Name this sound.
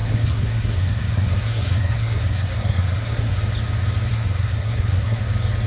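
diesel locomotive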